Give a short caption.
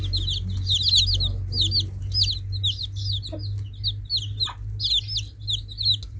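Newly hatched chicken chicks peeping constantly: many short, high, downward-sliding peeps overlapping, with a few lower clucking calls now and then and a steady low hum underneath.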